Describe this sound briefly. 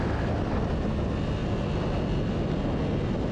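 Motorcycle engine running under way.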